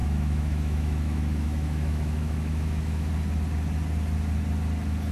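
Vehicle engine idling steadily: a low, even drone that holds one pitch, with no revving.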